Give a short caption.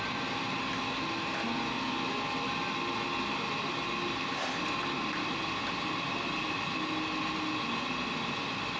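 Small electric motor of an automatic chicken coop door running steadily, paying out the rope to lower a sliding metal door panel. It makes a steady whine.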